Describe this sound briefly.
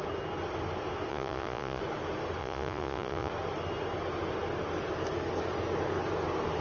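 Truck engine and road noise heard from inside the cab: a steady low drone that grows slightly louder.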